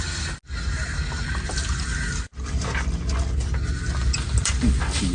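Wind rumbling on the microphone over an outdoor table, with light clatter and one sharp click about four and a half seconds in; the sound cuts out briefly twice.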